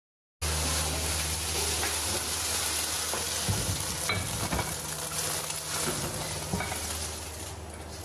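Scrambled eggs sizzling in a nonstick wok while a wooden spatula stirs and scrapes through them, over a steady low hum. It starts suddenly about half a second in, and a few clattering knocks come near the end.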